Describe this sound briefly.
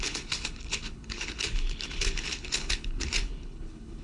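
GAN 11 M Pro magnetic speedcube turned rapidly by hand: dense, fast plastic clicking and clacking of the layers as algorithms are run through at full speed, with a few brief pauses.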